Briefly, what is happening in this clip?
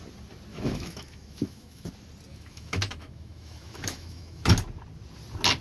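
Knocks and metallic rattles from a ribbed metal-clad chicken coop door and its latch being pushed and handled. There are several scattered sharp knocks.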